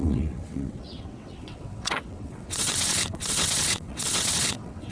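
Dried herbs and spices shaken from a small glass bowl onto diced raw chicken in a glass dish: four short bursts of sprinkling, each about half a second long, in the second half, after a light click about two seconds in.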